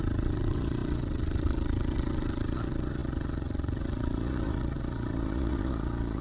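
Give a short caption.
Motorcycle engine running, its pitch rising and falling.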